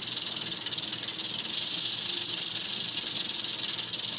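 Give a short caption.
Mohave green rattlesnake's rattle buzzing without a break, a steady high-pitched hiss that swells louder a few times: the snake is agitated.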